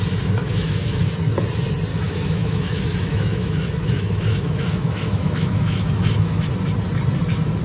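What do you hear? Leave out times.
Thick sambal chili paste frying in a wok with a steady sizzle over a constant low rumble.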